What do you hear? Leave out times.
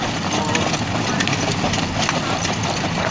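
Hooves of a four-in-hand team of ponies trotting on sand, a scatter of soft irregular hoofbeats.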